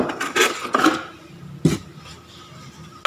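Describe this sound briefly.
Cardboard sheets and the cardboard box knocking and scraping as hands lift and shift flat paper parts inside it: a string of sharp knocks with rustling between.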